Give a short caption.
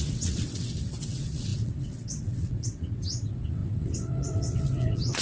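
Small birds chirping in short high calls.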